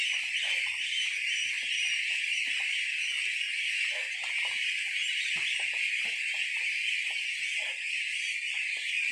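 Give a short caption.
A large flock of goslings (young geese, about 18 days old) peeping together in a dense, steady, high-pitched chorus.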